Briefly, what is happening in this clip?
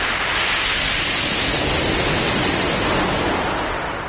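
Waves breaking on a beach of round pebbles (mongdol) and washing back through the stones with a hissing rattle.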